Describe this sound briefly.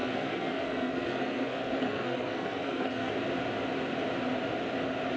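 Steady, unbroken whooshing hum of the operant chamber's ventilation fan and background noise, with no distinct pecks or clicks.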